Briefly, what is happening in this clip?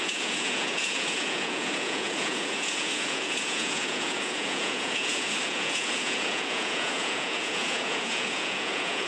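New York City subway A train pulling into the station and slowing to a stop: a loud, steady rumble of steel wheels on the rails.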